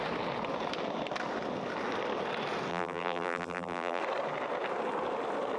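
Skateboard wheels rolling over rough pavement: a loud, steady rolling noise with a few faint clicks from cracks and grit.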